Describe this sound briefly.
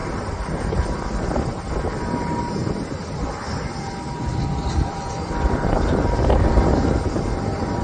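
Jet airliner engines running loud: a steady rumble with a faint whine.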